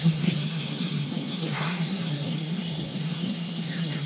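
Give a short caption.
Outdoor riverside background.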